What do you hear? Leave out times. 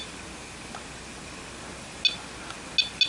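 Ericsson GH337 mobile phone's key-press beeps.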